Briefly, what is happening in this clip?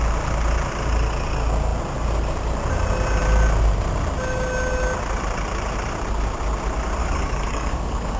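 Fire engine driving past.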